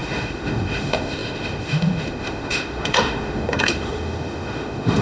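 Light scattered clicks and taps of a compression gauge and its hose being handled and moved between spark-plug wells on a bare engine. The sharpest click comes about three seconds in, followed by a few small ticks.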